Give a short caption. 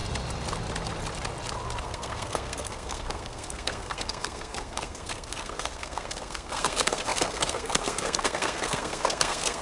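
Hooves of several ridden horses clip-clopping along a dirt forest track.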